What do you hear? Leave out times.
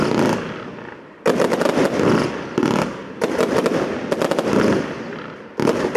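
Firework combination cake ('The Chosen One' combibox) firing: rapid volleys of sharp bangs and crackling aerial bursts. The salvos come in waves.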